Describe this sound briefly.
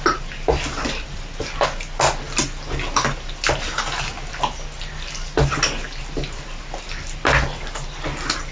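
Metal ladle and wooden spoon stirring wet, chili-coated kimchi vegetables in a large plastic basin: faint wet squelching and irregular clicks and scrapes of the utensils against the bowl.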